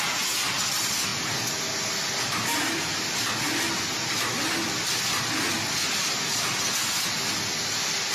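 Automatic rebar straightening and bending machine running, a loud steady mechanical din. A low motor whir swells and fades about once a second as it feeds and bends the steel wire.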